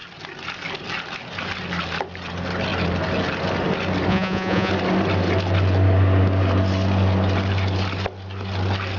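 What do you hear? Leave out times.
Wooden spoon beating thick cake batter of butter, sugar and eggs in a metal bowl: a fast, continuous run of scraping and knocking strokes, wood against metal.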